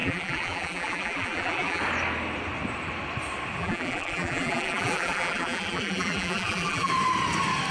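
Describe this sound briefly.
Electric trams running on street tracks.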